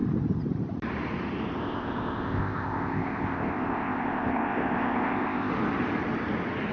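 Low wind rumble on the microphone, abruptly replaced about a second in by the even noise of road traffic, which swells to a peak midway and slowly eases off.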